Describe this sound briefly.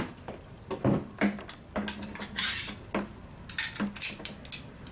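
Irregular clicks, knocks and rattles of a pneumatic tacker being handled and loaded, with a small cardboard box of fasteners being opened.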